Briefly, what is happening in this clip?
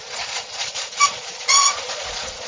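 A plastic-wrapped plastic kayak sliding down off a car onto mats: rustling of the plastic wrap and the hull scraping.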